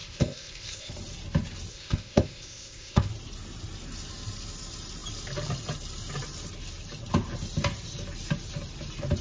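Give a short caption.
Kitchen tap running steadily into a sink while pans are washed by hand, with frequent short clinks and knocks of cookware against the sink and each other.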